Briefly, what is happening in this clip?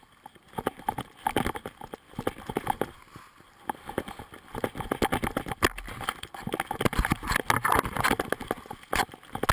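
Skis scraping and carving over packed snow at speed, heard from a camera on the skier, with many sharp clicks and knocks among the scraping.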